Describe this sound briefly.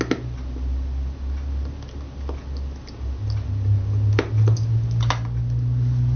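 Small metal clicks and scrapes of a small screwdriver working the screws that hold a camera's shutter body to its mount, and of the shutter assembly being handled.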